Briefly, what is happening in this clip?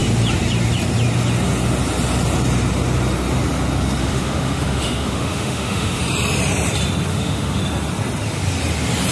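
Steady road traffic and vehicle engine noise, heard while moving along a city road.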